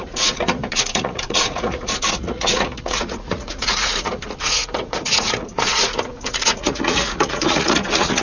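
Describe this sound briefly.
Hand socket ratchet clicking in quick runs as the sunroof frame's mounting bolts are backed out.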